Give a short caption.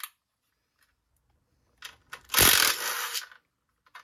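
DeWalt cordless impact driver backing out 12 mm bolts.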